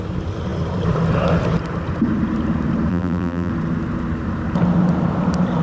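A low, steady underwater drone of held low pitches that shifts in tone about two and four and a half seconds in, with a few faint clicks.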